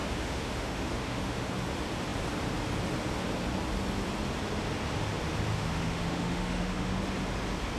Soundscapes > Urban
traffic hum on a wet and rainy crossing B
Traffic hum at a crossroad night, with wet asphalt and some rain. The wet floor adds noise to the soundscape. Recorded with Zoom H2.